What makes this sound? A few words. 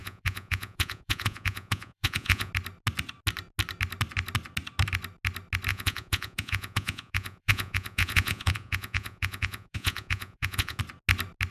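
keyboard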